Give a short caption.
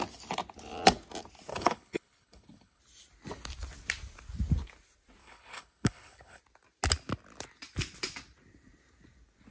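Handling noise from assembling a kids' electric ride-on car: irregular clicks, knocks and scrapes of its parts being fitted, with a few short pauses.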